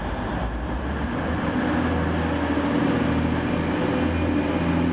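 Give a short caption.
Class 185 Desiro diesel multiple unit's Cummins diesel engines idling.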